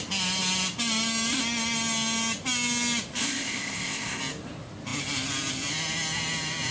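A pitched instrument plays a slow tune of held notes, each lasting about half a second to a second and a half, stepping a little up and down in pitch with short breaks between notes.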